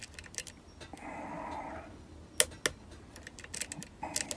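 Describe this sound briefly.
Irregular small metallic clicks and ticks from a lock pick and tension tool working inside a 5-pin Medeco cylinder, a few of the clicks sharper and louder. All pins are already set at shear, and the clicking is the pick rotating them to line up the sidebar.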